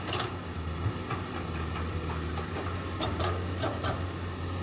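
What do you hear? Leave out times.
Komatsu PC200 hydraulic excavator's diesel engine running steadily under load as it digs.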